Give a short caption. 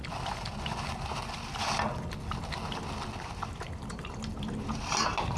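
Shiba Inu lapping water from a stainless steel bowl: a continuous run of small wet tongue splashes and clicks, with a few sharper, louder splashes.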